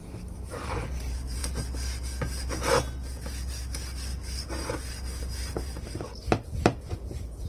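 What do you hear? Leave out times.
A bristle brush scrubbing liquid over the cast metal parts of a chain hoist, a steady scratchy rubbing.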